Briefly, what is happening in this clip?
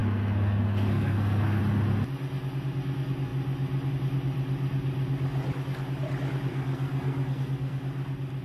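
Outboard motor of an inflatable rescue boat running.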